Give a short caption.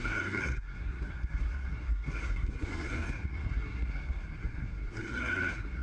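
Dirt bike engine being ridden hard on a rough trail, revving up and dropping back again and again as the throttle is worked, over a constant low rumble.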